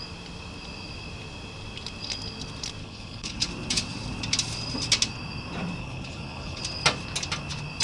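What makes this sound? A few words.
skunk in trap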